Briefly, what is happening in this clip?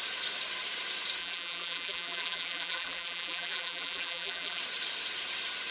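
Flour-dredged chicken breasts frying in olive oil in a stainless pan on a gas burner: a steady sizzle.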